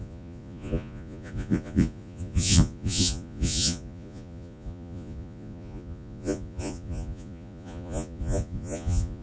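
Pencil scratching on paper in drawing strokes: three longer strokes about three seconds in, a short pause, then a run of quick short strokes in the second half.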